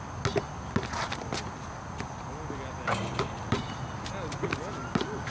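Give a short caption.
A basketball bouncing on an outdoor asphalt court as it is dribbled: sharp single bounces at irregular spacing, some in quick runs.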